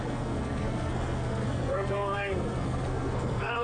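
Steady in-cab drone of a 1941 Ford pickup with a 350 cubic-inch V8 and automatic transmission, mixed with road noise while cruising at about 50 mph.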